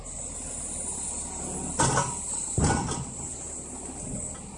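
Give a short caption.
Timber loader crane on a Scania 6x6 truck working a log, with the truck's diesel engine running steadily underneath.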